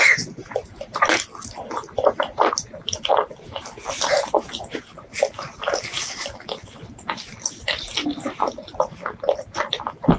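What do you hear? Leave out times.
Close-miked eating of butter chicken and rice with the hands: biting and chewing, heard as many short, quick mouth clicks and crackles.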